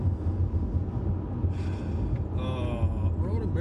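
Steady low road and tyre rumble inside the cabin of a moving Tesla Model 3, with no engine note.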